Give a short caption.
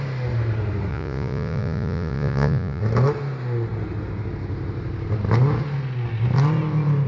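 Lada saloon's engine revving up and down hard as it drifts.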